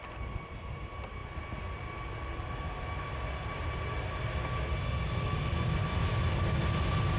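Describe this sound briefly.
Airbus A380-841's four Rolls-Royce Trent 970 turbofans at takeoff thrust. Engine noise with a steady whine grows louder as the aircraft rolls closer.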